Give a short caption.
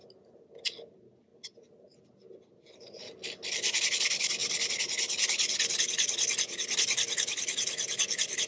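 Graphite lead of a Faber-Castell 9000 HB pencil rubbed rapidly back and forth on a sandpaper pad to sharpen its point.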